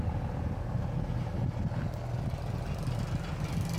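A steady low motor hum, with no change in pitch.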